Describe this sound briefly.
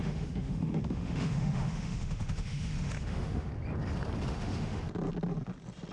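Wind rushing over the microphone of a skier's action camera, a loud low rumble, with skis hissing and scraping over packed snow on a downhill run.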